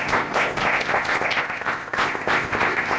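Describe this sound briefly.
Audience applauding.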